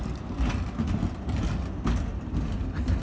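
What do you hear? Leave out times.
Footsteps crunching through a thick layer of dry fallen leaves.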